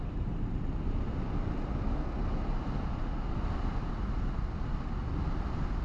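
2022 KTM 390 Adventure's single-cylinder engine running at riding speed, mixed with steady wind rush over the microphone.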